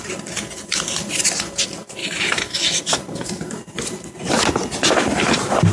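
Handling noise as a camera is set down and moved about: scattered rustles, scrapes and small clicks, busier in the second half, with a sharp knock about five and a half seconds in.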